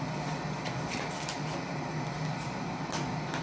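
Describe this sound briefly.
Sleeved trading cards being laid down on a playmat: a few soft clicks and taps.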